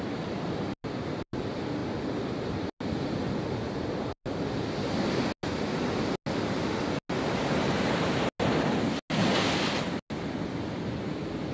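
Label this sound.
ocean waves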